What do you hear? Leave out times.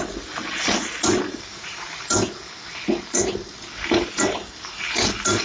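A metal spatula knocking and scraping against a metal kadai as vegetables are stirred.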